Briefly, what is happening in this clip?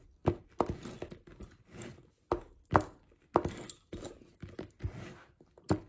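Lace bobbins knocking and clicking against one another as pairs are worked on a bobbin-lace pillow.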